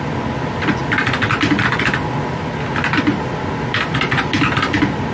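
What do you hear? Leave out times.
Typing on a compact mechanical keyboard.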